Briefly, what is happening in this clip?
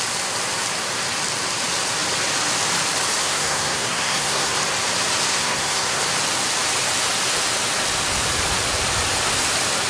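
Water from a broken underground water main jetting up out of a hole in the street and falling back as spray: a steady rushing hiss.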